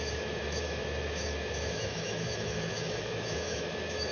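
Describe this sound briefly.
Electric nail drill (e-file) running with a steady high whine while its bit grinds at a fingernail in short repeated rasping passes.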